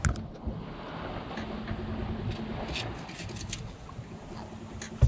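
Steady wind and water noise aboard a sailboat under way, with a few sharp knocks just after the start as the camera is handled. A single loud thump comes near the end.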